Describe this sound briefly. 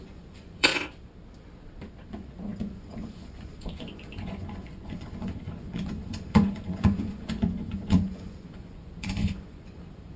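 Phillips screwdriver and small metal and plastic parts clicking and scraping as the screws are backed out of a shower valve body.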